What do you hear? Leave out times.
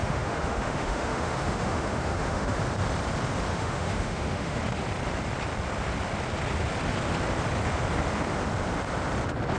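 Steady rush of wind and tyre noise from a vehicle driving at speed, with no engine note standing out.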